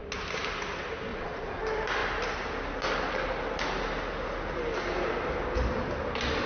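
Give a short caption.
Ice hockey play in a rink.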